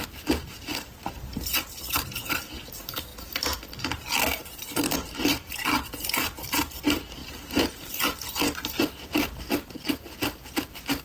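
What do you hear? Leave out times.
Hard clear ice cubes being bitten and chewed.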